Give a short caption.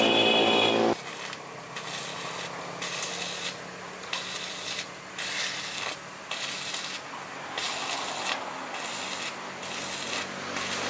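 Workshop tool sounds in several short cuts.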